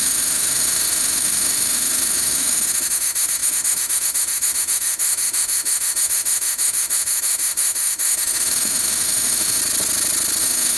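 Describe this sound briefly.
Stuart 10V single-cylinder model steam engine running fast on compressed air: a steady hiss of exhaust with rapid, even beats.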